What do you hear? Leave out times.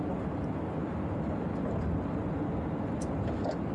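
Steady road and engine noise inside a moving police patrol car, with a few faint clicks.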